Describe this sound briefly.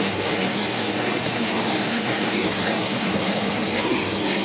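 Steady rush of fish-tank aeration: air stones bubbling in the water, with a low steady hum underneath.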